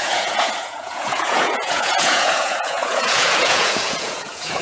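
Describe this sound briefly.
Small waves washing up onto a sandy beach.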